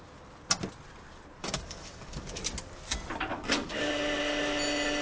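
Citroën SM door being unlatched and swung open, with clicks and knocks as a person climbs out of the car. About three and a half seconds in, a louder, steady hum of several held tones begins and keeps going.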